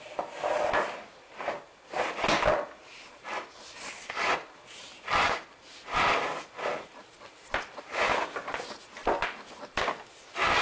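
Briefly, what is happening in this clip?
Chimney inspection camera scraping and knocking against the flue-tile walls as it moves down the flue, in irregular bursts of rubbing and sharp knocks, with a boxed-in, hollow quality from the inside of the flue.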